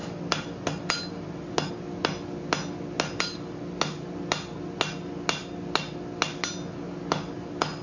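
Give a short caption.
Hand hammer blows on a glowing steel scroll lying on the anvil face, forge welding the branch joint.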